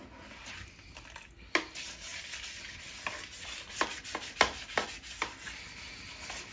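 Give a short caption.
Toilet brush scrubbing a porcelain toilet bowl: stiff bristles scraping and swishing against the bowl and through the water, with frequent sharp taps of the brush against the porcelain.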